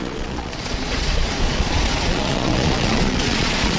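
A crowd applauding: dense, steady clapping that swells slightly after about a second.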